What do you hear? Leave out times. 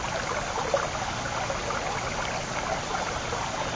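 Running water of a stream, trickling steadily.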